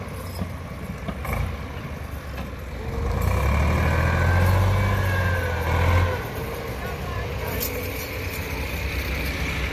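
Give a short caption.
Massey Ferguson tractor diesel engines labouring under heavy load as a 385 tows a stuck tractor and loaded sugarcane trolley by chain.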